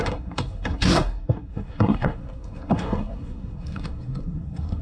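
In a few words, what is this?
mounting pins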